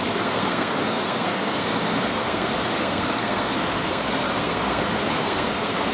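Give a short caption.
Shallow mountain stream running over rocks, a small cascade pouring steadily into a pool.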